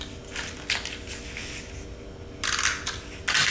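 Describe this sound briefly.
Cardstock being handled and slid on a cutting mat.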